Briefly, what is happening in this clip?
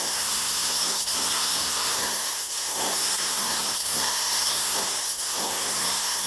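Pro-Tek 4000 HVLP gravity-feed spray gun hissing as it sprays clear coat.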